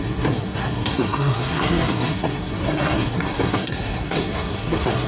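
Short freight train rolling past: steel wheels click and knock irregularly over the rail joints above a steady low rumble, heard from inside a car.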